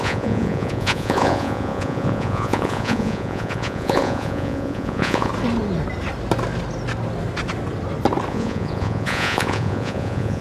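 Tennis rally on clay: sharp racket-on-ball strikes about every one and a half seconds. Some strikes come with a short grunt that falls in pitch.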